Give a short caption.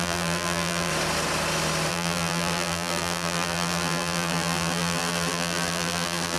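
John Deere tractor diesel engines and a trailed potato harvester running together while harvesting: a steady, loud engine drone with a strong low hum under the noise of the harvester's working machinery.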